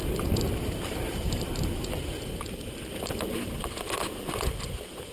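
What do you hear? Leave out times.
Mountain bike riding over a dirt trail.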